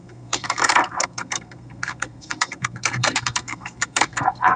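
Typing on a computer keyboard: irregular keystrokes, starting just under half a second in after a short pause.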